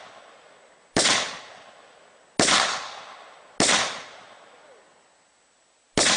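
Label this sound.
rifle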